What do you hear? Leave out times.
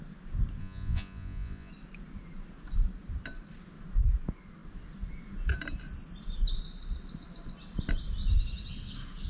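Outdoor bush ambience: birds chirping in short high calls.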